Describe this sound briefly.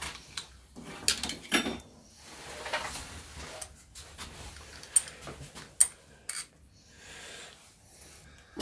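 Scattered metallic clicks, clinks and scrapes of screwdrivers and Honda CB750 clutch parts being pried and pulled by hand.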